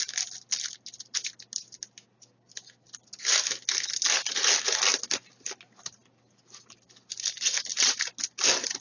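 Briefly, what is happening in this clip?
Foil trading-card packs being torn open and crinkled by hand, their heavily glued seams ripping apart.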